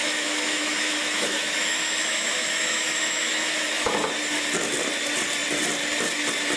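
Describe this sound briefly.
Electric hand mixer running steadily in a stainless steel bowl, its beaters whisking egg whites and sugar into meringue, with a steady motor hum and a few faint clicks.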